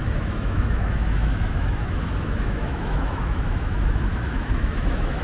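City road traffic: a steady rumble of passing cars and engines.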